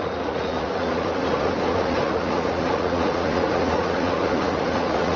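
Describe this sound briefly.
Sulzer diesel engine of a 060-DA1 (LDE2100) diesel-electric locomotive running loud and steady alongside the platform.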